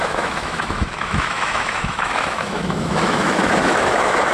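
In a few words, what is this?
skis on snow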